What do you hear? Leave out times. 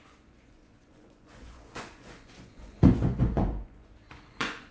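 Cardboard card boxes and their packaging being handled on a table.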